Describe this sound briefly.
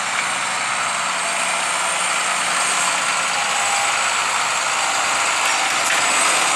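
John Deere 7530 Premium tractor's six-cylinder diesel engine running steadily under load, pulling a five-furrow Lemken reversible plough.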